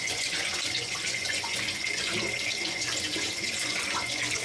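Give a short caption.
Kitchen tap running into a sink with splashing.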